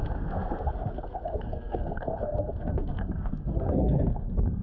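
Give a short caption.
Underwater noise picked up through a diving camera's housing.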